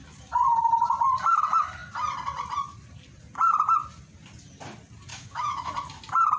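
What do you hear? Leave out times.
Zebra dove (perkutut) cooing.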